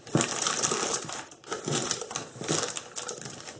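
Thin plastic disposable piping bag crinkling in several short bouts as it is folded down over the rim of a glass.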